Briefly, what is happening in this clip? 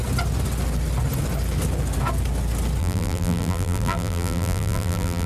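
UAZ-469B's four-cylinder petrol engine running steadily as the jeep drives along a rutted dirt track, heard from inside the cab, with occasional light knocks and rattles.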